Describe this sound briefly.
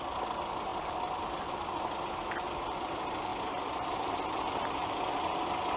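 A motor vehicle's engine running at a steady pitch and slowly growing louder.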